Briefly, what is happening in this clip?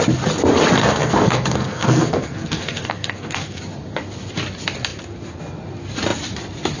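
Cardboard box and plastic packaging being handled while unpacking: irregular crinkling and rustling of plastic wrap and bags, with cardboard scraping and short sharper sounds now and then.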